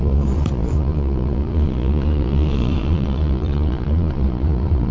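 A bus engine runs with a steady low rumble, heard from inside the cabin. One sharp click comes less than a second in.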